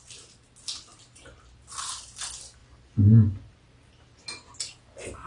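People eating soup at a table: repeated short slurps and chewing sounds. About two and a half seconds in comes a brief loud voiced murmur, the loudest sound here.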